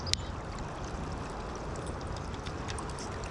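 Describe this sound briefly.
Steady rush of river current flowing past a wader's legs, with a few faint clicks.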